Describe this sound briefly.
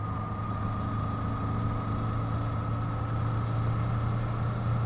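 Kawasaki Ninja 250's parallel-twin engine running steadily on the move.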